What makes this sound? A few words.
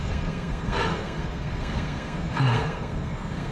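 breathing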